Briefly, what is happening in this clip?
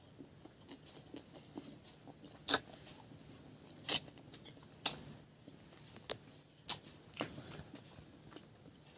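A person eating with their hand, chewing and crunching close to the microphone, with many sharp mouth clicks and crunches at irregular intervals.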